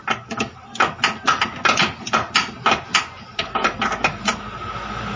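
Hand wrench clicking and clinking against a nut as it is turned in short, quick strokes: a rapid series of sharp metallic clicks, about four a second, that stops about a second before the end.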